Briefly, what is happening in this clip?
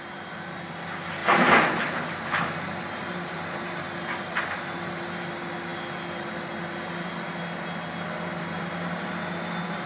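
Tracked hydraulic excavator's diesel engine running steadily as it works.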